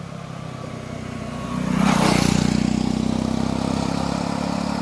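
Vehicle engine running steadily, then revving up about two seconds in with a short rush of noise, and running louder afterwards.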